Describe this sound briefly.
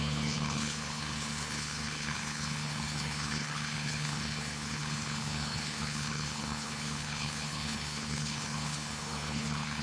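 Carlton SP 7015 self-propelled stump grinder's engine running steadily.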